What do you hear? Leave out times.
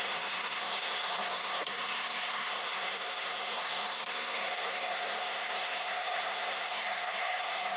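Bandsaw running and cutting a curved line through a wooden board, with a steady whine over a constant hiss.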